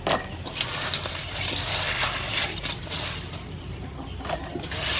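Hands lifting pieces of blue crab out of a steel bowl of crushed ice: the ice crunches and rattles, with several sharp clicks.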